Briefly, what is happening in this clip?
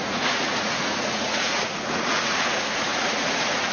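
Loud, steady rush of wind and breaking water from a boat under way at speed on open sea, with wind blasting the microphone.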